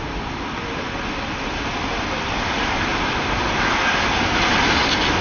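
Approaching passenger train hauled by an E402A electric locomotive, running into the station: a steady rolling rumble that grows gradually louder as it nears.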